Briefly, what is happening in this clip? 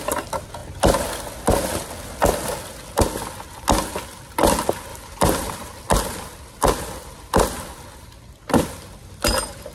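Adler Rhineland hatchet, a C60 steel head on a hickory handle, delimbing a felled conifer.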